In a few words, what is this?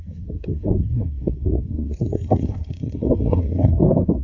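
rifle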